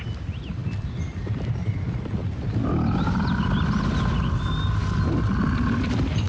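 European bison calling: one drawn-out call of about three seconds, starting about three seconds in. Birds chirp faintly in the background.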